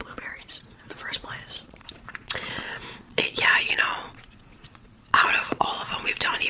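Close-miked whispered talking between two people, with small mouth clicks in between.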